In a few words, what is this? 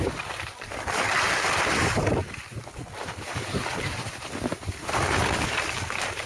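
skis on snow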